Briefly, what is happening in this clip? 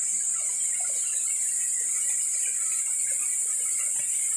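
Jungle insects shrilling in a steady high-pitched drone over the rush of a small waterfall.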